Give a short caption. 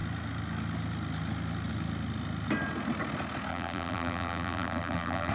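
Tractor diesel engine running steadily as it hauls a trailer piled high with rolled straw bales.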